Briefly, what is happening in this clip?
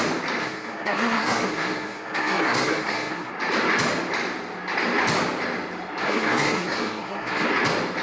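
Flywheel mechanical power press punching perforations in a steel sheet.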